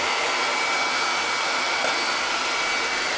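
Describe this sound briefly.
Handheld hot-air dryer blowing steadily with a thin high whine over the rush of air, drying a freshly painted base coat.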